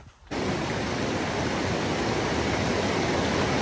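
Fast-flowing stream: a steady, even rush of water that starts abruptly about half a second in.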